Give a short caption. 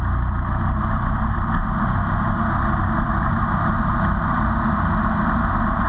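Ducati 848's 90-degree L-twin engine running as the motorcycle is ridden through a series of bends, heard from a camera mounted on the bike. The engine note rises and falls with throttle over a continuous rush of road and wind noise.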